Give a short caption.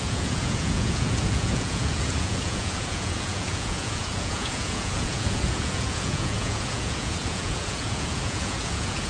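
Steady rain falling hard, with low rolls of thunder under it.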